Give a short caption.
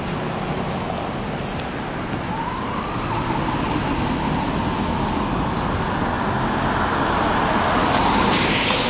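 City street traffic.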